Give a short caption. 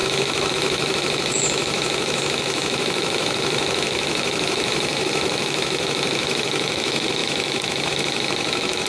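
Hand-built Graham TVR1A model steam engine running steadily on steam at about 25 psi on its first steam run, its exhaust giving a rapid, even chuffing over a steady hiss.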